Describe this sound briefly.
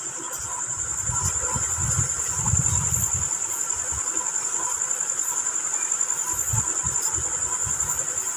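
Steady high-pitched cricket trill.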